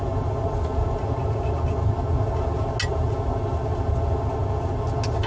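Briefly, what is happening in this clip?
Steady low hum of workbench equipment.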